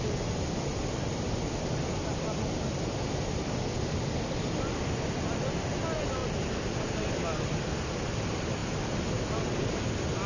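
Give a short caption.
Water overflowing a dam's spillway: a steady rushing roar of turbulent whitewater pouring and churning, with shallow floodwater running over the concrete in front.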